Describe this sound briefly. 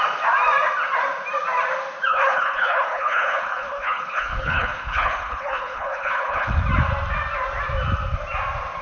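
A pack of deer hounds baying and bawling together on a running deer, many voices overlapping without a break.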